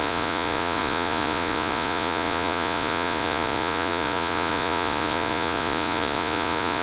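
Steady low hum with a faint hiss, even and unchanging.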